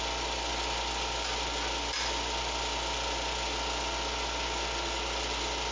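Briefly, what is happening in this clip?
Window air conditioner running with a steady mechanical hum.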